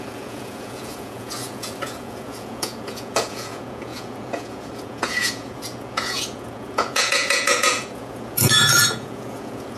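A stainless steel mixing bowl being scraped out over a cast iron skillet as cornbread batter is emptied into it, with scattered light clinks. Near the end comes a quick run of about eight ringing metal taps, then a louder scrape.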